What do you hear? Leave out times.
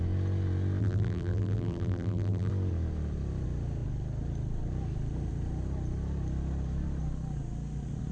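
Motorcycle engine pulling along a rough dirt track.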